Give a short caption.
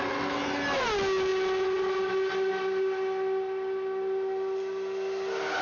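High-revving Ferrari racing engines passing at speed.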